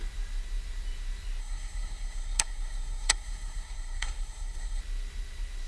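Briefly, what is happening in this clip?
A few faint, sharp clicks from a computer mouse and keyboard.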